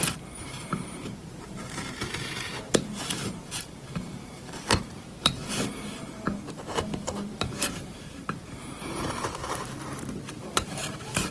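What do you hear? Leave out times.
Small hand gouge pared through linden wood: quiet, irregular short scraping cuts with now and then a sharp snick as chips break free, clearing the background around a low-relief design.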